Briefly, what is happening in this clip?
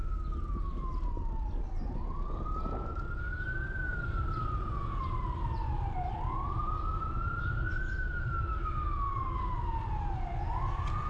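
Emergency vehicle siren in a slow wail.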